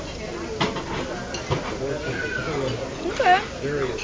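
Restaurant dining-room chatter with a few clinks of cutlery on plates. About three and a half seconds in comes a short, high, voice-like sound that rises and falls in pitch, the loudest thing heard.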